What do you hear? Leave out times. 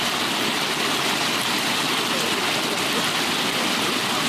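River water rushing and splashing steadily over a slatted bamboo fish-trap mat.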